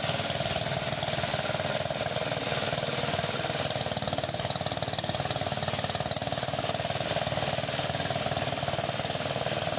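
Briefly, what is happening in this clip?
Engine-driven portable rice thresher running steadily while bundles of rice stalks are fed into its drum.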